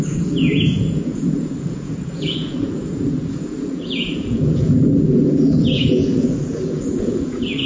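A bird giving a short downward-slurred call five times, about every second and a half, over a steady high insect drone, with low rustling underneath.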